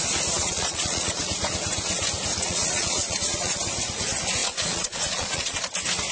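A small engine running steadily, with an even, fast pulse. A few sharp knocks or splashes stand out over it.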